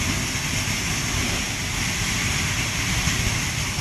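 A large training fire burning steadily with a constant rumble, under the steady hiss of a water spray directed at it.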